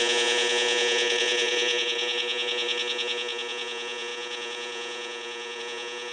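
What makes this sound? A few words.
TIG welder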